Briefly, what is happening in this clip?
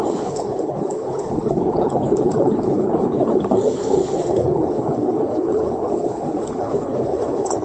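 Scuba diver's regulator breathing heard through an underwater camera housing: a steady, muffled bubbling rumble of exhaled air.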